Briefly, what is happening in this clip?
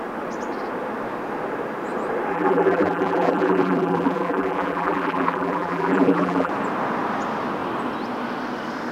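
Jet engines of an Airbus A321neo at takeoff power.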